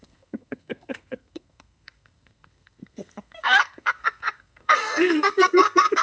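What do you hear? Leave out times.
A young girl laughing.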